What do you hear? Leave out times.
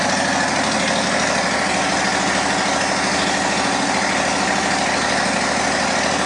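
2011 Honda Shadow Phantom's V-twin engine idling steadily through aftermarket Cobra exhaust pipes, just after being started.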